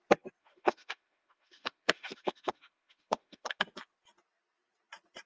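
Stylus writing on a touchscreen: a string of short, irregular taps and scratchy strokes as words are handwritten. There is a pause a little before the end, then a few more strokes.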